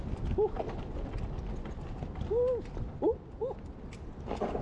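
Electric scooter jolting over cobbles and loose bricks: a continuous low rumble with rattling clicks from the frame and suspension. Over it come several short rising-and-falling 'oh' exclamations from the rider.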